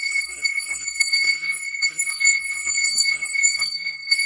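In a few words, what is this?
bell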